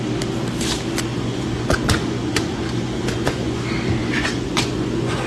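Scattered light clicks and taps, with one sharper click about one and a half seconds in, over a steady low hum.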